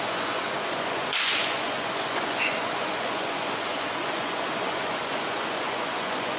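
A single sharp metal clank about a second in, from a 135 lb barbell knocking in the bench rack's hooks as the lifter takes his grip, over a steady hiss.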